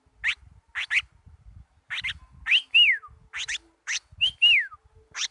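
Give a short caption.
A bulbul calling.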